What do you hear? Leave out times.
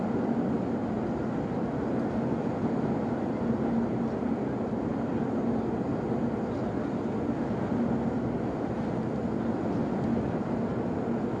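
Vintage R1/R9 subway cars running through a tunnel, heard from inside the car: a steady, loud rumble of wheels on rail and running gear with a low hum underneath.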